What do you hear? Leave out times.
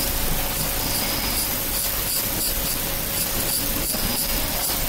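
Graphite pencil sketching on paper: many short, quick strokes scratching in irregular runs with brief pauses, faint throughout.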